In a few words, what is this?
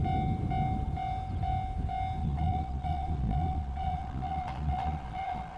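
level crossing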